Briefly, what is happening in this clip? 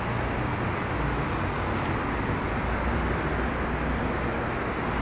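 Steady low mechanical hum under an even hiss, with no distinct knocks or changes.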